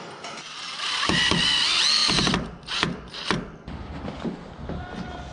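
A steel spring snap clip and the wire of a cattle panel worked by hand: a loud metal scrape with a ringing squeal lasting about a second and a half, then several sharp metallic clicks as the clip is snapped and the panel shifts.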